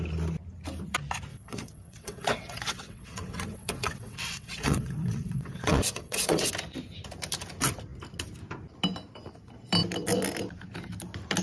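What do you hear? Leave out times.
Hands unboxing and handling an Edelbrock carburetor and its mounting parts: cardboard and plastic packaging rustling, with scattered clicks and light clinks of small metal parts.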